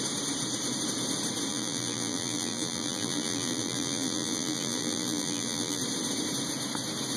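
MSR WhisperLite liquid-fuel stove burning 91% isopropyl alcohol through a kerosene (K) jet drilled out to about 0.8 mm, giving a steady, even burner rush. It is not as loud as the stove running on white gas.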